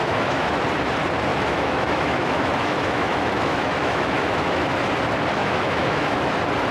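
Steady rain falling on corrugated metal roofs.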